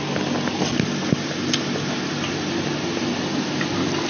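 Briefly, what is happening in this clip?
Steady background hiss with scattered small clicks and a few soft knocks, like handling on a table set with dishes.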